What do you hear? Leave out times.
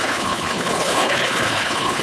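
Volkswagen Gol G2's 1.0 16-valve engine idling steadily at operating temperature, its ignition timing freshly corrected, heard close up in the engine bay under a loud, even rushing noise.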